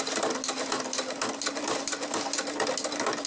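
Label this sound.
sewing machine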